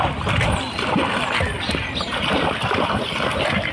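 Monkeys swimming and splashing in shallow water: an irregular run of small splashes and paddling sounds.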